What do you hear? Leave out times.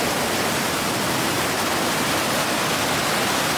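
Mountain stream rushing over boulders and rapids.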